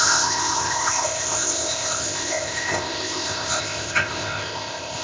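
Electric hoist motor running steadily with a hum as it lifts a push mower on its chains. It slows with a falling pitch near the end.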